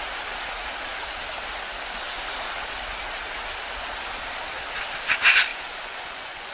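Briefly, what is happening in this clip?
Shallow mountain stream rushing over rocks: a steady, even wash of water.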